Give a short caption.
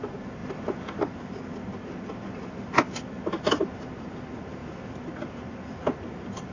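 Screwdriver backing small screws out of the plastic housing of a desoldering gun handpiece: scattered faint clicks and taps.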